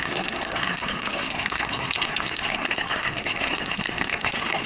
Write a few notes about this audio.
Koryto Ulica Szeroki Dunaj, Warszawa